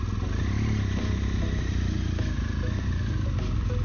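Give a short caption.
BMW R1200 GS Rallye's flat-twin boxer engine running steadily as the bike rides off slowly, with other motorcycles running close ahead.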